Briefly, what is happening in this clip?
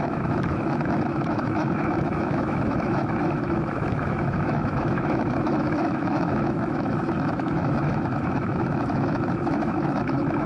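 Mountain bike riding on a dirt trail, heard from a camera on the moving bike: a steady rush of tyre rolling noise and wind on the microphone.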